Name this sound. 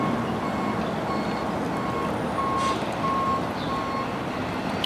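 reversing alarm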